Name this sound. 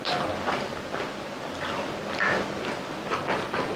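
chewing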